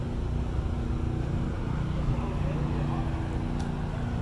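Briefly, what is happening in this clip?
A motor running steadily with a low, even hum, under indistinct voices.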